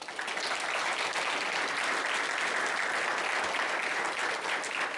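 Audience applauding: dense, steady clapping that breaks out all at once at the close of a talk.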